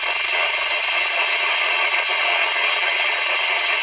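CB radio on the 11-metre (27 MHz) band hissing with steady static through its speaker: an open channel with no station talking.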